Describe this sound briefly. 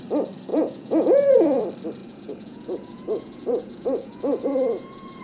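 Owls hooting at night: a long series of short calls that rise and fall in pitch, several overlapping at times over a steady background hiss.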